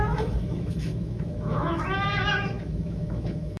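Domestic cat meowing twice: a short call at the start and a longer, drawn-out one about two seconds in.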